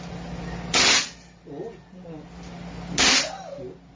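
BLK M4A1 toy blaster rifle fired twice in single shots on semi-auto: two sharp cracks about two seconds apart, one about a second in and one near the end.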